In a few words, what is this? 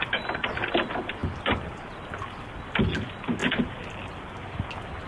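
climbing gear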